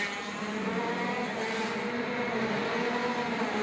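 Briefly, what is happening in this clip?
KZ2 shifter karts' 125 cc two-stroke engines racing past, their high-pitched engine note rising and falling as they rev, with several close pass-bys.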